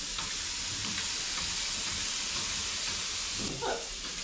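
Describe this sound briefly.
Washroom tap set running.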